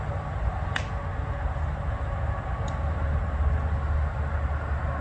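Steady low outdoor rumble, with a single sharp click about a second in and a fainter click near three seconds.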